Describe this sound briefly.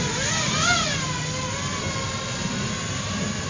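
Brushless motors and three-blade propellers of a 5-inch FPV quadcopter whining in flight.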